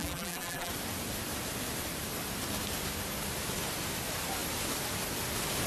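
Steady rushing air noise of large ventilation fans running in the hall: an even, unbroken whoosh.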